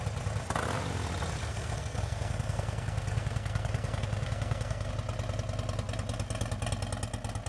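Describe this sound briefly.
2009 Harley-Davidson Ultra Classic's 103-cubic-inch Twin Cam V-twin running steadily at idle through Screamin' Eagle exhaust.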